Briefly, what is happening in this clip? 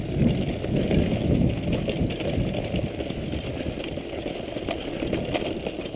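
Mountain bike riding fast over a rough, rocky forest trail: a constant rattle and clatter of tyres and bike over stones and roots, with a heavy rumble of wind on the camera microphone.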